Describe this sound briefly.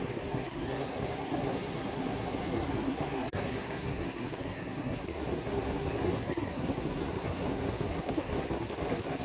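North Sea surf breaking and washing up the sand.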